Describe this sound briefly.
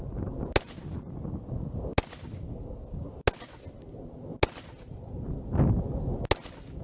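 Springfield Saint Edge AR-15 rifle firing 5.56 rounds.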